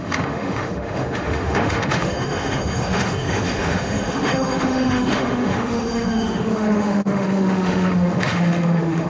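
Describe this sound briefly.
Ride noise inside a historic N3 tram: steel wheels rumbling and clicking over the rails.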